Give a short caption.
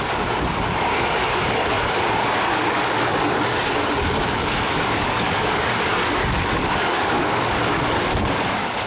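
Freight train behind a Siemens Vectron electric locomotive passing close at speed.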